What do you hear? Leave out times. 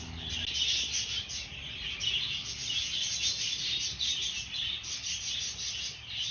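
A flock of parakeets chattering, with a dense, continuous mix of chirps and squawks from many birds at once.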